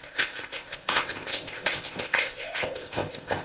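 Knife crunching through the crisp crackling of a roast pork on a wooden carving board: a quick, irregular series of sharp crunches and cracks as the blade saws through the hard skin.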